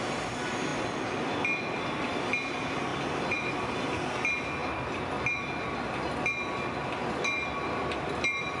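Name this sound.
crossing bell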